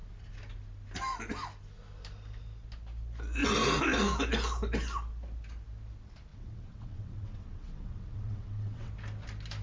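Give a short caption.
A man coughing and clearing his throat.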